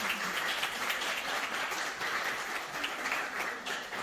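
A small seated audience applauding, a steady mass of hand claps.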